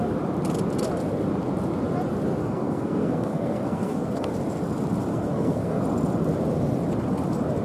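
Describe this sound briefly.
Steady murmur of many voices, with no single speaker standing out.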